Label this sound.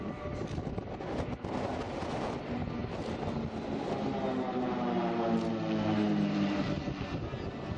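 turboprop aircraft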